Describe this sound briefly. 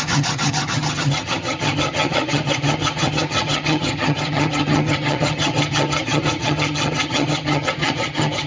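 Abrasive paper on a wooden block rubbed in quick back-and-forth strokes over a rusty old steel open-end wrench, hand-sanding off the rust.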